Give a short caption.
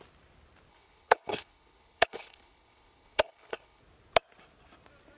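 Meat cleaver chopping raw snake on a wooden chopping board: about ten sharp strikes at irregular intervals.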